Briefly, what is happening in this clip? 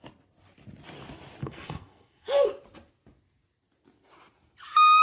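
Cardboard box being opened and handled, with short bursts of rustling and scraping and two brief wordless exclamations from a woman.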